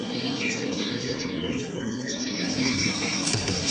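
Small birds chirping outdoors, with a short quick trill of evenly spaced high notes partway through, over a steady low hum. A sharp knock sounds near the end and is the loudest thing heard.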